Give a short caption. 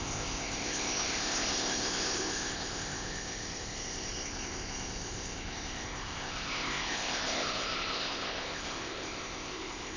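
Ryobi 1900 PSI electric pressure washer rinsing foam off a car: a steady hiss of the spray on the paint over the hum of the pump. It swells louder a few times as the jet sweeps across the body.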